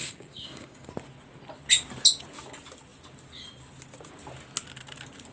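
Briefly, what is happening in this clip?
Scattered clicks, taps and rustles from handling a wire-mesh budgerigar cage and its nest box.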